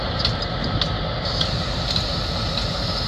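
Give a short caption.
Diesel switcher locomotives working a rail yard, heard from a distance as a steady low rumble.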